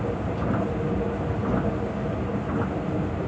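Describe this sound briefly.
Tokyo Monorail 2000 series running at speed, heard from inside the car: a steady rumble and motor whine.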